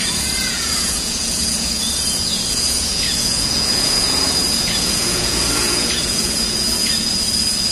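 Rural station ambience: a steady high-pitched insect drone, scattered short bird chirps and a low steady rumble; a rooster crows near the end.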